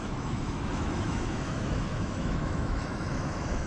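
Aircraft engine noise, a steady even rush with no clear pitch, cutting off abruptly at the end.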